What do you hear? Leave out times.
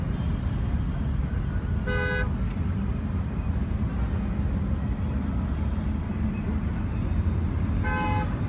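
Busy city road traffic at an intersection: a steady low rumble of motorcycle, auto-rickshaw, car and bus engines.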